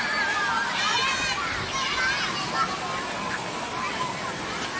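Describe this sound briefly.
Children's voices and other people chattering in the background, with high calls and shouts that rise and fall in pitch and no clear words.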